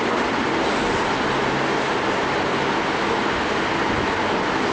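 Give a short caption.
Small DC motor of a speed-control trainer running with a steady whirring noise as its speed is turned up and down by hand.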